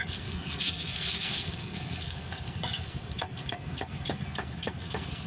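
Cleaver chopping roast meat on a wooden chopping block: two quick chops at the start, then a fast run of about seven chops, roughly three a second, in the second half.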